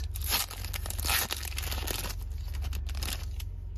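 A foil Pokémon trading-card booster pack being torn open by hand. There are sharp rips about half a second and one and a half seconds in, then crinkling of the wrapper that dies down near the end.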